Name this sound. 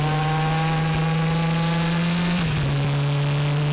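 motorcycle engine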